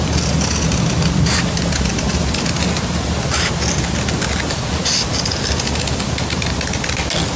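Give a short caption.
Scissors snipping through paper, faint and irregular, with pauses between the cuts.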